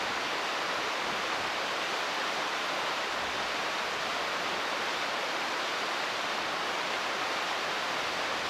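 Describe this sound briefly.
Shallow river running over stones, a steady even rushing hiss.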